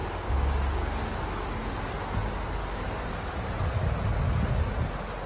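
Large fountain's jets of water splashing steadily into its basin, with a constant rush of falling water. Two brief low rumbles sound on the microphone, about half a second in and again near the end.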